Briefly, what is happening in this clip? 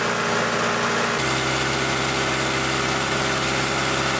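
Toyota 16-valve four-cylinder engine idling steadily at a raised speed, racing because of an open vacuum leak on the intake manifold.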